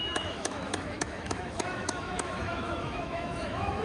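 A quick, even run of sharp hand claps, about three a second, stopping about two and a half seconds in, over the hubbub of a gym crowd. A steady, high buzzer tone cuts off about half a second in.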